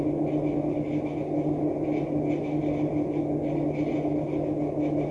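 Low, steady machine hum of room equipment, with faint light ticks of handling at a counter and one sharp knock near the end.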